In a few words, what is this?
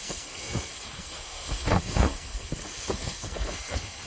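wind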